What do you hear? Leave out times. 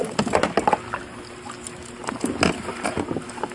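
Irregular knocks, taps and rattles of gear being handled against a plastic kayak hull, some sharp and loud, over a faint steady hum.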